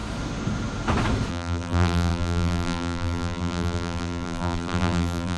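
City bus driving along a street, heard from inside the front of the passenger cabin: steady engine and road rumble, with a few knocks and rattles from the bus body.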